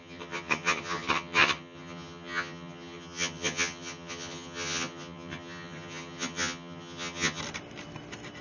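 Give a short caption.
X-Acto craft knife blade cutting through stretched canvas: irregular scratchy clicks and short rasps in uneven bursts, over a faint steady hum.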